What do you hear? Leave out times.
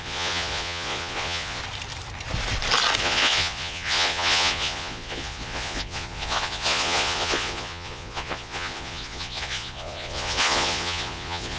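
Corn leaves rustling and brushing as corn is picked by hand, with several louder crackling bursts and sharp snaps of ears being broken off the stalks.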